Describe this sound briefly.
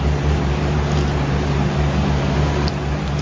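Steady, loud low hum of a motor or electrical drone, with a few faint short clicks scattered through it.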